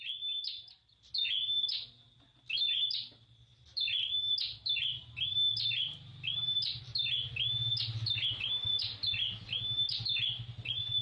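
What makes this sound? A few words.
prinia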